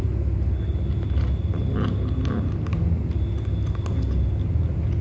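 A cat crunching dry kibble: a handful of short, sharp crunches over a steady low rumble.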